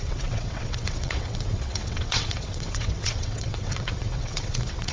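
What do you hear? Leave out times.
Fireplace fire crackling.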